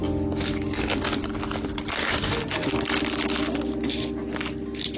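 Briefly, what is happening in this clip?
Plastic packaging crinkling and rustling in the hands as a box of plastic nail tips is handled, with irregular crunchy rustles, over steady soft background tones.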